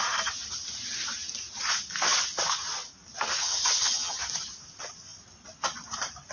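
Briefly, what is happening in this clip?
A Palm King Pro egrek, a long-pole harvesting sickle, being pulled through oil palm fronds.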